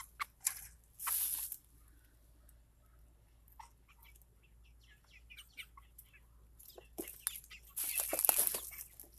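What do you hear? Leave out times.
A flock of seven-week-old Red Ranger broiler chickens clucking, with scattered short calls and several louder rustling, flapping bursts.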